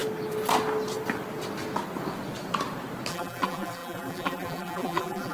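Tennis racket striking the ball on a serve: one sharp, loud crack about three-quarters of a second in, followed by fainter taps and knocks every half second to a second.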